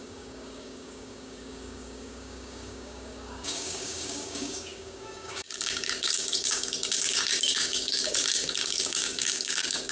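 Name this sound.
frying oil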